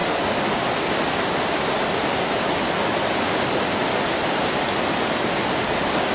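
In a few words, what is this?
river rapids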